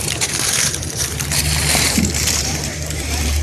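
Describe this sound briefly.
Scratchy rustling as a wide ink marker is drawn in strokes across a painted metal panel.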